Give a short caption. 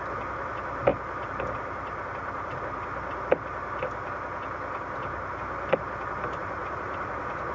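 Steady hum of a moving vehicle.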